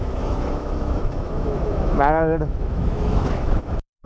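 Moving motorcycle at about 45 km/h: steady wind rush on the microphone over the engine and tyre noise.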